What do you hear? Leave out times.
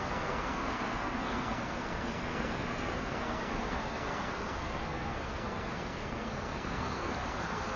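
Steady wash of wind and distant town traffic noise, with soft swells and no distinct sound standing out.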